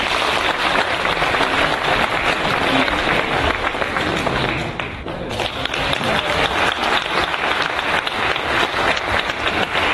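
People applauding: a dense patter of many hands clapping that dips briefly about five seconds in, picks up again, and then cuts off abruptly.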